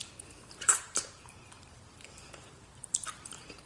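A person eating stewed oxtail with their fingers: quiet chewing and a few short, wet mouth clicks and smacks, the loudest about a second in.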